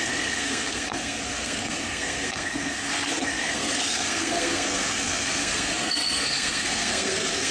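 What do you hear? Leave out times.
Cardboard shipping box being handled and opened by hand: scattered sharp clicks and taps of the flaps and loose plastic strapping, with a short rustle, over steady background noise.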